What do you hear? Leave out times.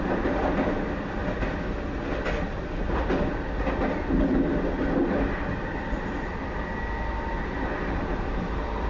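Meitetsu 1030 series limited-express electric train running, heard from the car's vestibule deck.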